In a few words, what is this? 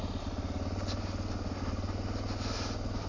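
motorcycle engine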